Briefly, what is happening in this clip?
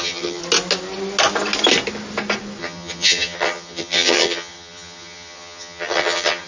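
Scattered clicks and light clatter of parts being handled as an electric hot plate is rewired: the base, wires and terminals knock against the stainless steel drip pan.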